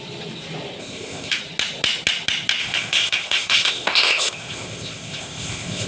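A small hammer tapping a nail into a wooden photo-frame moulding, about a dozen quick, even taps at roughly five a second, followed by a brief fast clatter.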